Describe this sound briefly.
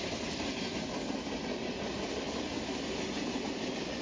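Freight cars of a mixed freight train (covered hoppers, boxcars and flatcars) rolling past close by: a steady, loud noise of steel wheels on the rails and rattling cars.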